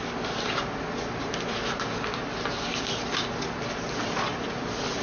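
Glossy paper pages of a large photo book rustling and crackling in short bursts as they are held and handled, over a steady low background hum.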